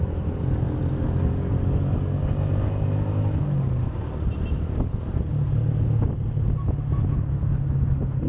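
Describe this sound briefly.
Motorcycle engine running while riding in city traffic.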